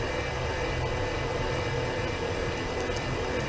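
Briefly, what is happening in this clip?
Small electric vehicle, a mobility scooter, running steadily along a concrete path at walking pace, its drive giving a constant hum over tyre and road noise.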